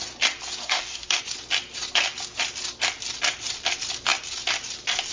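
Handheld salt grinder being twisted, crunching salt crystals in a quick run of sharp grinding clicks, about four or five a second.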